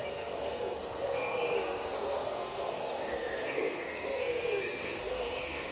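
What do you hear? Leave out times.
Wild birds calling in a forest soundscape.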